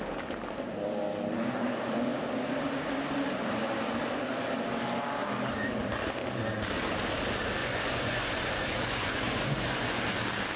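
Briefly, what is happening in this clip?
Rally cars at full attack on a stage, engines revving hard and dropping back again and again as they brake, change gear and accelerate out of bends.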